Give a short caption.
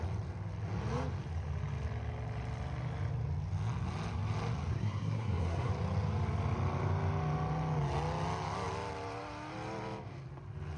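Several demolition derby cars running hard together, their engines revving up and down over and over, with sharp crashes now and then as cars hit each other.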